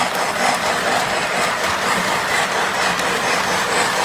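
Model train, a steam-type locomotive pulling cars, running along its track with a steady noise of wheels and motor.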